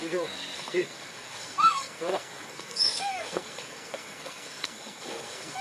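Macaques giving a string of short, high squeaky calls that rise and fall in pitch. The loudest comes about one and a half seconds in, and a longer arching call follows about a second later.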